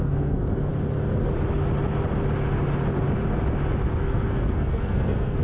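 Vehicle driving down the road at about 35 mph: a steady engine drone with tyre and road noise, no change in speed.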